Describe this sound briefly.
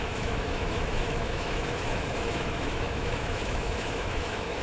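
Road traffic.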